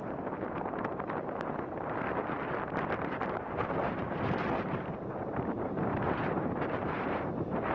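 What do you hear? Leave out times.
Steady rush of wind on the microphone of a moving moped, with the moped's running noise mixed in underneath.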